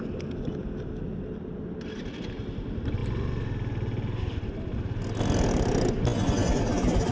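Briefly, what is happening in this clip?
Motorcycle engine running under way.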